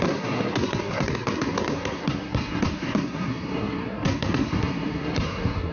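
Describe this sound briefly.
Fireworks display: aerial shells bursting in a rapid, irregular string of bangs and crackles.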